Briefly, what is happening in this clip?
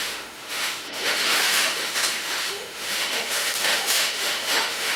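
Plastic packing wrap crinkling and rustling in irregular bursts as it is cut open with a knife and pulled apart by hand.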